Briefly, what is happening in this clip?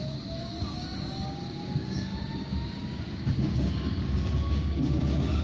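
Electric tram accelerating away from a stop, heard from inside: the traction motor whine rises steadily in pitch.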